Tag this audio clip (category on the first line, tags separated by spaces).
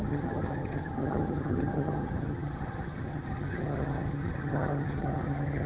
Soundscapes > Nature
artistic-intervention natural-soundscape Dendrophone field-recording sound-installation soundscape data-to-sound phenological-recording weather-data nature raspberry-pi alice-holt-forest modified-soundscape